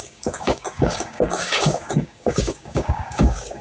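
A metal spoon stirring a wet egg batter in a plastic bowl: soft, irregular clicks and scrapes against the bowl's side, several a second.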